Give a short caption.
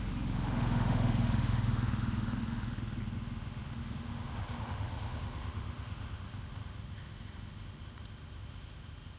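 A motor vehicle passing by.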